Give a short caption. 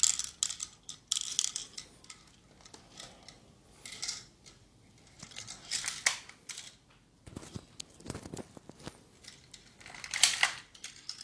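Hands handling an airsoft Glock 17 pistol, its magazine and glass BBs.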